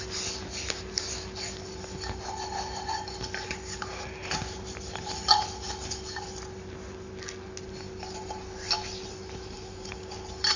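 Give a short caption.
A silver tumbler being scrubbed by hand with a cleaning paste: continuous rubbing and scraping on the metal, with a few sharp clinks of the tumbler.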